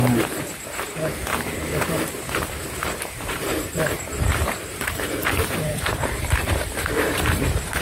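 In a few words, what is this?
cow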